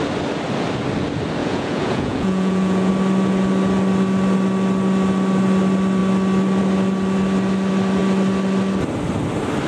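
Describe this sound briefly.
Steady rushing wind noise on the Sky Surfer's onboard FPV microphone in flight.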